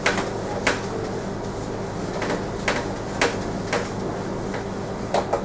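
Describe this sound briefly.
A whiteboard being wiped with an eraser.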